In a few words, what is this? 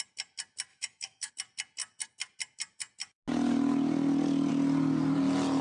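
mechanical hum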